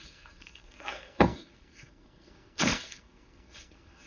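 A garden fork digging into and lifting compost: a few short scrapes and knocks, with two sharp knocks, the first about one and a half seconds in and the second just under three seconds in.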